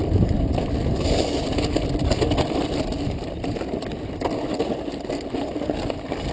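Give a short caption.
Mountain bike riding over loose volcanic gravel and lava rock, heard from the bike-rider's action camera.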